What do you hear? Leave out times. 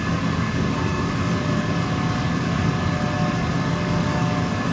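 Trane 80% gas furnace's draft inducer motor starting.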